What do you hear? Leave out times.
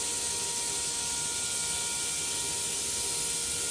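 Power cutting tool running steadily while cutting out a moulded helmet shell: a loud rushing hiss with a steady whine on top.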